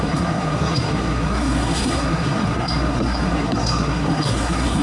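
Steady low hum of the SUNLU FilaDryer S2 filament dryer running while it heats, with a faint steady tone and a few faint short high ticks.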